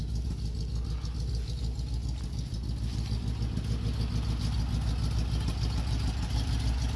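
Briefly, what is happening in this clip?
GAZ-53 truck's V8 petrol engine idling steadily.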